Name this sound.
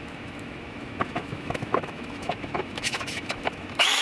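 circular saw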